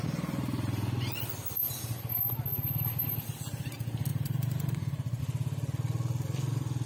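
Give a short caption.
Motorcycle engine running steadily at low revs.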